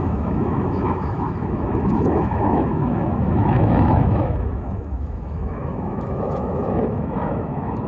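An aircraft flying past, its engine rumble swelling to its loudest about four seconds in and then easing off.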